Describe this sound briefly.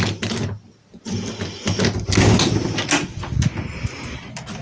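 Short knocks and footsteps.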